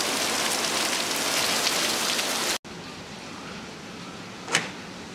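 Heavy rain pouring onto a patio and pool, a loud steady hiss. About halfway through it cuts off abruptly and a quieter rain hiss follows, heard from a doorway, with a single sharp click near the end from the handle of a sliding glass door.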